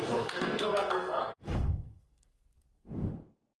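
Several men's voices talking and calling out together in a dressing room, with a few sharp knocks, cut off abruptly about one and a half seconds in. Two whooshing sweeps follow about a second and a half apart, the first the louder.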